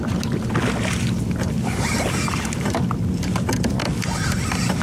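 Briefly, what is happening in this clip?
A spinning reel is being cranked against a fish hooked from a kayak, with water splashing and slapping at the hull.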